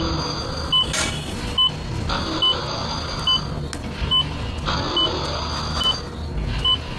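Bedside patient monitor beeping with the heartbeat: short, even, high beeps at a steady rate a little faster than once a second.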